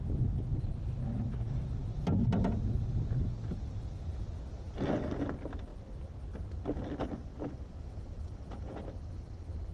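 Handling noises from a snakehead being put away in a plastic cooler on a boat: one loud sharp knock about two seconds in, then scattered softer knocks, clatter and rustling.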